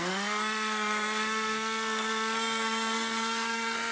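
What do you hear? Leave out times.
Husqvarna 142 chainsaw's 40cc two-stroke engine being test-run: held at high revs with a few brief dips.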